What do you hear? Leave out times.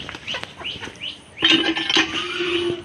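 Small birds chirping rapidly and steadily.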